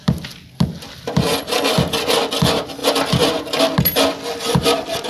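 Hand-cutting of a sheet-metal exhaust-fan housing: rhythmic rasping strokes, roughly two a second. From about one and a half seconds in they become a continuous scraping with the thin metal ringing.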